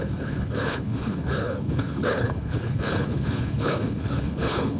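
A man panting hard and fast, about one and a half loud breaths a second: out of breath from exertion after running and push-ups.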